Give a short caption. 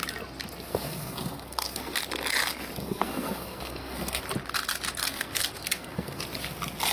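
Two people biting into and chewing crisp fuchka (pani puri) shells filled with tamarind water: a continual run of crackling crunches.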